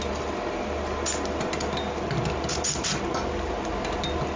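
Scattered sharp metallic clicks and clinks of bolts and brackets being fitted onto a steel-tube Pilates Cadillac frame, with a quick cluster of louder clicks about two and a half seconds in.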